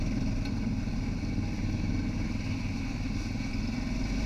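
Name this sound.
motorcycle engine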